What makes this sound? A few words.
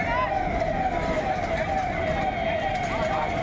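siren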